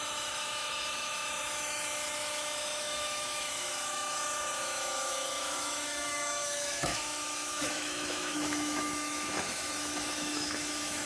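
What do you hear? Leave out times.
Hydraulic pump motor of a vertical clothes baling press running with a steady hum.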